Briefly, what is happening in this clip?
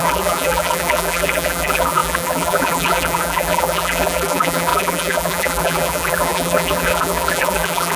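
River water flowing and trickling steadily, a continuous babbling with no letup.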